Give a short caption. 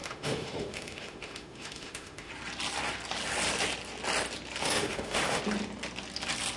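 Plastic hardware packaging crinkling and rustling as it is handled, in irregular bursts with a few sharper crackles.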